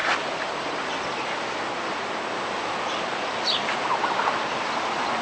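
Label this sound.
bird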